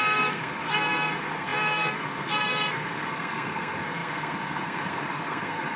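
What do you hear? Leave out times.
Tow truck engine idling steadily.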